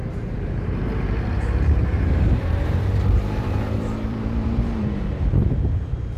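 Motorcycle engine on the move, its pitch rising as it accelerates from about one and a half seconds in and dropping near the end as the throttle eases off, over a heavy low rumble.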